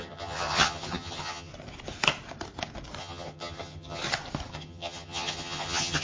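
A cardboard trading-card blaster box being torn open by hand: the flap ripped loose and pulled back, a run of tearing, rustling and scraping of paperboard with small clicks.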